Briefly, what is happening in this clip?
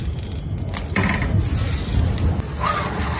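Leek and egg pancake sizzling in oil in a nonstick frying pan.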